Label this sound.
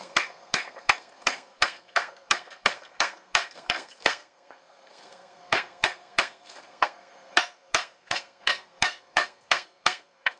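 hammer on anvil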